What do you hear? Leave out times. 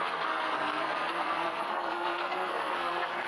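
Off-road desert race car's engine running steadily under load as it drives a rocky dirt trail.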